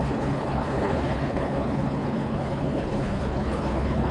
向山遊客中心, Nantou County - Bird and traffic sounds
Bird and traffic sounds
Zoom H2n MS+XY